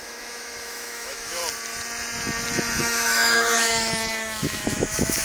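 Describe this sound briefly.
Radio-controlled flying-wing model plane's motor and propeller.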